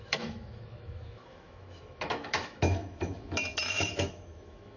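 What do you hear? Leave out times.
Ceramic plates and bowls clinking and clattering as they are set into a wire dish rack, in several short bursts.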